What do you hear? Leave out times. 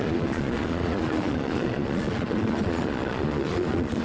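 Double-stack intermodal freight train's loaded well cars rolling past close by: a steady rumble of steel wheels on rail, with scattered clicks and clanks from the wheels and cars.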